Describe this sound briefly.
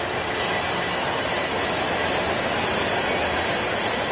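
Freight train of covered hopper cars rolling past: a steady rumble of steel wheels on rail. A faint thin high squeal from the wheels runs under it, with a few sharp clicks.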